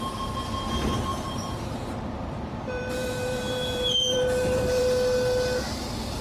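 Electric suburban train's sliding passenger doors: a steady high warning tone sounds as they close and stops just before two seconds in. About three seconds in a lower steady tone starts, and the doors slide back open with a loud clunk and short squeal just after four seconds in.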